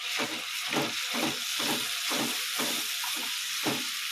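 Potatoes sizzling in hot oil in a kadai while a silicone spatula stirs in onion paste and turmeric, its strokes against the pan coming about every half second and stopping near the end.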